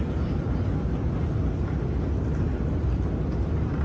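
Steady low rumble of a long, deep metro escalator running, heard while riding it.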